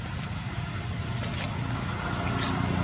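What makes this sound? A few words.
vehicle engine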